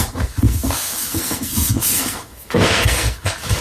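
Paper rustling and soft handling knocks as hands work a sticker onto a spiral-bound planner page and smooth the pages flat, with a louder knock about half a second in and another cluster near three seconds.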